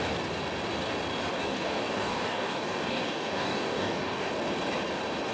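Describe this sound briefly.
A freight train of covered hopper cars rolls past over a grade crossing with a steady, loud rolling noise of steel wheels on the rails.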